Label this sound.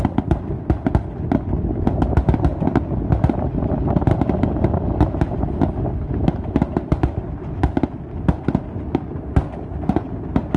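fireworks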